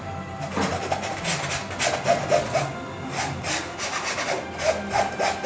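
A painting tool scraping across a canvas in short, irregular strokes, about a dozen over a few seconds.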